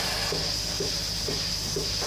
Halenfeld, Buchet, Deutschland - Eine Kuh wird automatisch gemolken /
Eine Kuh steht im Melkroboter und wird um 11 Liter Milch erleichtert.
One cow in the milking robot be pumped 11 liters of milk.
Germany, Germany, 6 July 2014, ~13:00